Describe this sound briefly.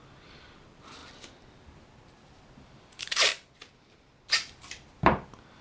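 Handling noise as a roll of masking tape is picked up off a table: a quiet stretch with faint small clicks.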